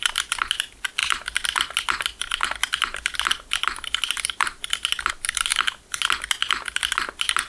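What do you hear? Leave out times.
Mechanical keyboard typing on factory-lubed TTC Neptune switches, low in volume.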